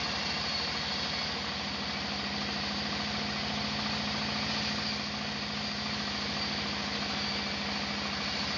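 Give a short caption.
Sawmill band saw running steadily while a slab of log is pushed through its blade: a loud, continuous machine sound.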